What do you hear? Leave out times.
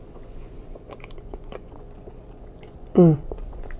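Close-miked biting and chewing of soft seafood-boil food, a boiled egg among it, with breaths through the nose.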